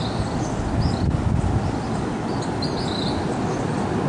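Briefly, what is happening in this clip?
Outdoor ambience of wind rumbling on the microphone, with small birds chirping in short, scattered bursts.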